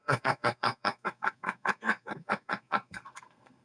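A man laughing: a long run of quick, even 'ha' bursts, about six a second, that trails off near the end.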